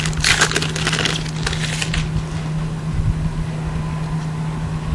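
Foil wrapper of a 2011 Panini Prestige football card pack crinkling and tearing as it is opened, for about the first two seconds, then stopping over a steady low hum.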